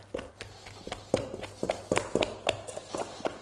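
Sourdough dough being kneaded by hand in a stainless steel bowl: irregular sticky slaps and squelches of the dough, with sharper knocks, a few a second.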